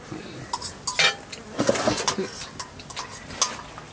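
Metal spoon scraping and clinking against a steel cooking pot and plates as cooked greens are served out, several scattered clinks with a short metallic ring.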